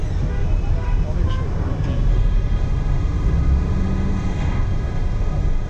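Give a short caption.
Steady low road and engine rumble of traffic heard from a moving vehicle.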